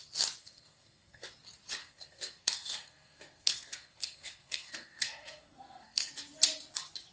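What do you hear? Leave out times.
Close-up eating sounds: chewing a mouthful of chow mein, with many irregular sharp, wet mouth clicks and smacks.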